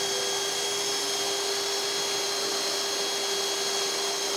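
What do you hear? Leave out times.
Milwaukee Fuel cordless drills running steadily under load with a continuous motor whine while 5/8-inch twist bits bore through steel square tubing.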